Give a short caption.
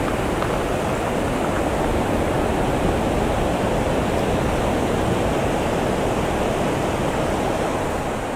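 Ocean surf on a sandy beach: a steady rush of breaking and washing waves.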